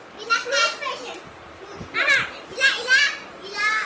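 Young children's high-pitched voices, calling out and chattering in several short bursts.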